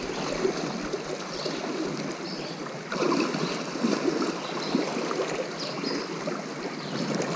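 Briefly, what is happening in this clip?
Shallow creek water running and splashing around legs wading through the current.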